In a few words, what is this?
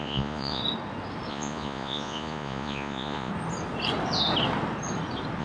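bird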